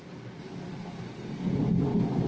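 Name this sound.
thunder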